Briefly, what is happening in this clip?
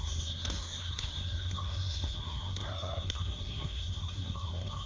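Rural outdoor ambience: a steady high-pitched insect drone, with scattered short bird calls over it.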